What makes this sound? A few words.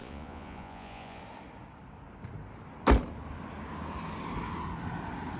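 car tailgate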